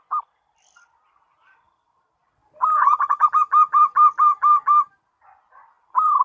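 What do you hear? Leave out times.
Zebra dove (perkutut) singing loudly.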